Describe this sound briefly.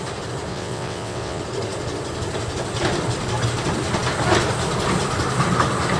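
The 2 ft gauge steam locomotive Sea Lion approaching with its train of coaches, growing steadily louder.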